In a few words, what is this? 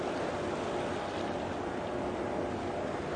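bird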